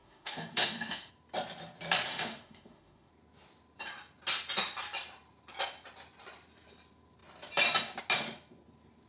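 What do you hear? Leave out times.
Metal parts from dismantled motors being dropped into a wire-mesh metal basket, clattering and clinking in about a dozen separate bursts over the first three quarters.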